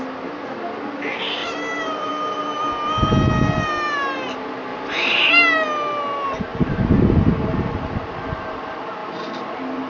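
Domestic cat yowling twice: a long drawn-out meow held steady and then falling at its end, then a louder, shorter one that slides down in pitch, each followed by a low rough rumble. It is an irritated cat talking back, which the owner calls rude and bad-tempered.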